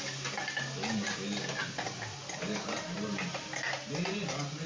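A metal spoon scraping and clicking against a steel mixer jar as thick papaya puree is emptied into a hot pan of ghee, with a light sizzle underneath.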